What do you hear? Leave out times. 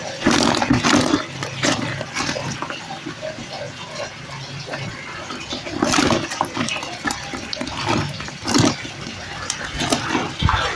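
Live fish flapping and splashing in a basin of water as a hand sorts through them: irregular wet slaps, knocks against the basin and splashes, with louder flurries of thrashing several times.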